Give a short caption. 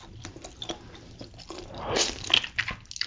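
Close-miked eating sounds of spicy stir-fried instant noodles: the sauce-coated noodles are slurped in and chewed, with wet smacking strokes.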